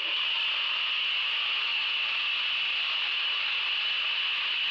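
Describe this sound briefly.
NutriBullet personal blender running steadily with a high whine, blending a thick batter of oats, banana and milk while the cup is held pressed down.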